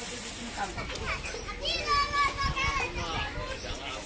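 Children's voices calling and chattering in the background over a low steady rumble, with no clear words.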